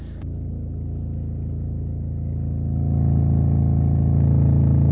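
EBAC Neptuno 6.5-inch prototype subwoofer running free air on a 27 Hz test tone: a steady low hum with a buzz of overtones. It grows steadily louder as the amplifier gain is turned up.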